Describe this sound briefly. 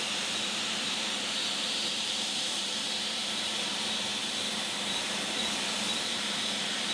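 Laser hair removal machine running during treatment: a steady, even airy hiss with a faint steady hum beneath it.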